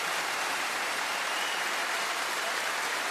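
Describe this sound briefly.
Large concert audience applauding steadily as a dense, even clatter of clapping.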